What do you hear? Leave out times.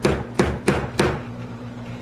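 Small ball-peen hammer tapping a little wall hanger into an MDF disc.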